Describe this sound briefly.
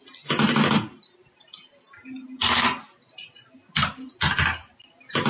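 Computer keyboard typing in short bursts of several quick keystrokes, about five bursts with pauses between.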